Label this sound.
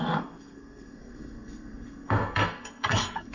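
coffee mug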